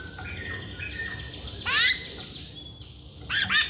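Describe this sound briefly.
Black-throated laughingthrush (poksay hongkong) singing in varied phrases.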